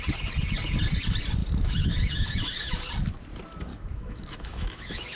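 Wind buffeting the microphone: an uneven, gusty low rumble with a hiss above it, easing off about two and a half seconds in.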